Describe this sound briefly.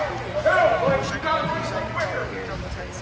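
Indistinct voices of spectators and players calling out during an indoor lacrosse game, over a steady low hum in a large indoor arena.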